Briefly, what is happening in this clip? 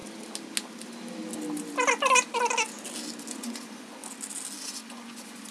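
Tool squeaking against Kaizen foam as it is marked and cut.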